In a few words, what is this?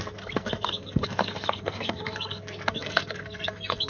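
chick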